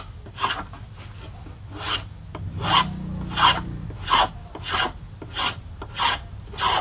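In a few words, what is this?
wood scraping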